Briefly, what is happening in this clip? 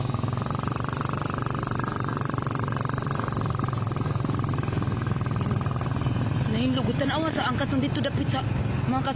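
Motorcycle engine running steadily as it rides along, a constant low hum.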